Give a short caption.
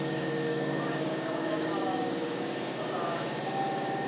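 Hankyu 5300 series electric train coming to a stop at an underground platform and standing with its doors open, with a steady machine hum and a few short bursts of hiss.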